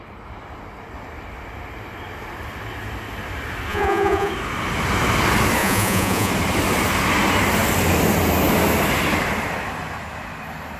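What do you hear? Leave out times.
Class 159 diesel multiple unit approaching and running through the station at speed.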